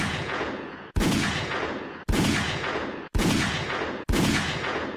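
Five pistol shots about a second apart, each a sharp crack that rings out and is cut short by the next: Buffalo Bore 100-grain hardcast .380 ACP rounds, standard pressure and +P, fired from a 9mm pistol.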